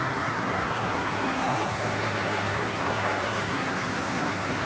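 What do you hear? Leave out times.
Road traffic.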